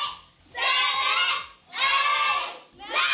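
A group of children chanting together in unison, one loud shout about every second, four times.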